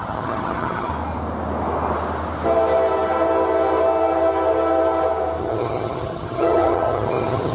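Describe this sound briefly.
Diesel freight locomotive's air horn sounding several notes at once in a series of blasts, the last one long, over the growing rumble of the approaching train.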